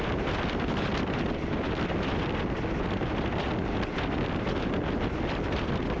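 Wind buffeting the microphone held out of a moving train's window, steady and loud, over the rumble of the train running on the track.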